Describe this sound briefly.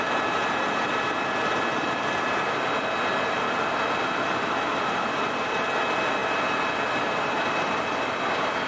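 Tour helicopter heard from inside the cabin in flight.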